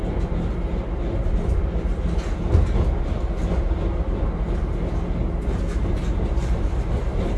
Narrow Gage Train Upper Silesia Poland